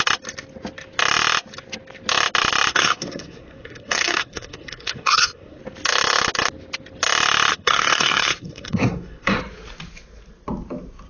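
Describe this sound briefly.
A chisel scraping and paring along the inside of a hardwood mortise.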